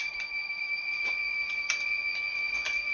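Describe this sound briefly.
Sharp metallic clicks of a Volcanic lever-action repeating pistol being handled and worked.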